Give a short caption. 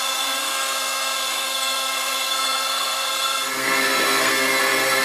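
Metal lathe running steadily, its spindle drive giving a steady whine of several tones while a small steel pin is turned down toward 5 mm in light passes.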